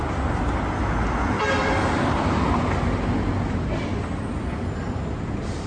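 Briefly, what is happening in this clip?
Steady low street noise.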